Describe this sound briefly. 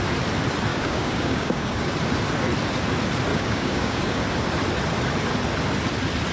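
A steady, even hiss like rain.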